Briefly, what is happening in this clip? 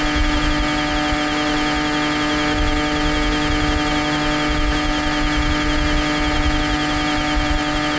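Steady electrical hum with several overtones, unchanging throughout, over an irregular low rumble.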